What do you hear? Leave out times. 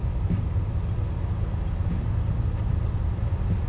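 Steady low rumble of a 2006 Toyota Sienna minivan idling just after a cold start, heard from inside the cabin at the dash.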